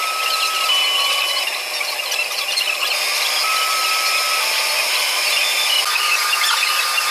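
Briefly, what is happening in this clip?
FlashForge 3D printer running: its stepper motors whine in steady single tones that jump from pitch to pitch as the print head and bed move, over the steady hiss of its cooling fans.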